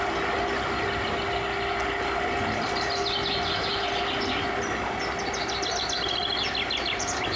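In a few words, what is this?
electric outboard motor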